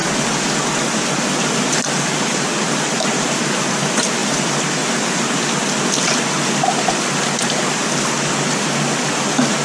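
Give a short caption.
Black coated-wire minnow trap being unclipped and pulled apart over a plastic bucket: scattered light clicks and taps of the wire mesh and clip, over a steady rushing hiss.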